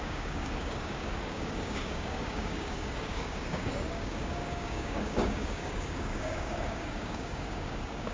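City traffic noise: a steady low rumble of passing vehicles, with a faint whine holding one pitch from about three and a half seconds in and a single sharp click near the middle.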